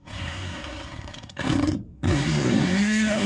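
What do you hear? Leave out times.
Electric drill with a hole-cutting bit boring through the RV's metal floor, run in several stop-start bursts; its motor pitch sags and recovers as the bit bites into the metal.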